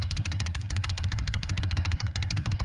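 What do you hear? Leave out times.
2022 Indian Chief's air-cooled Thunderstroke 116 V-twin idling steadily through a Freedom Performance Sharp Curve aftermarket exhaust, an even low note with no revving.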